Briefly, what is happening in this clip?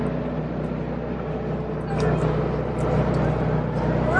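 A steady low motor hum in the background.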